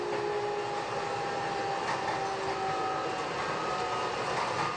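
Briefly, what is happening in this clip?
Kobe Electric Railway Arima Line train heard from inside the passenger car: a steady running rumble with clicks over rail joints and squealing wheels.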